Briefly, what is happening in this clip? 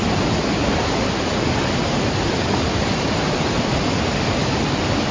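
Cascading water rushing steadily, an even hiss that does not change in level.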